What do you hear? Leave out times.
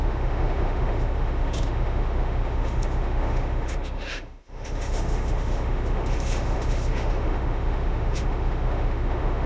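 Plastic toy construction trucks pushed by hand through sand and small aquarium gravel: scattered clicks and scrapes of pebbles over a steady low hum.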